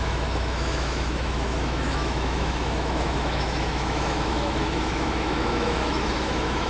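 Steady low rumble of a large diesel engine idling, holding an even pitch, over a background hum of outdoor noise.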